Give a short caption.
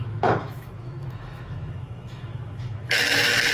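Xóc đĩa counters rattling faintly under a ceramic bowl and plate as they are shaken.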